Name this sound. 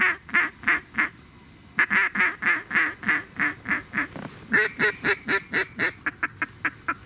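duck call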